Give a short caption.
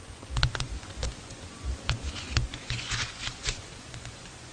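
Footsteps crunching and scuffing on stony ground, with scattered clicks of small stones and soft thumps.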